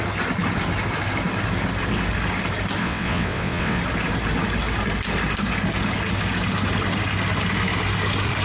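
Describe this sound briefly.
Water from a garden water-blade feature trickling and splashing steadily into its pool, with a few sharp clicks.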